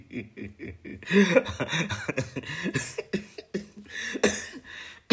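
A man laughing in quick, rhythmic bursts, about six a second at first, then breaking into a few harsh coughs near the end.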